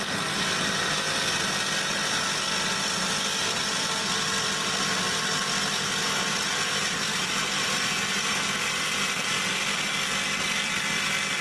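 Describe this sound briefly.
Hyd-Mech S-23A horizontal mitering band saw running steadily with a high whine that wavers in pitch.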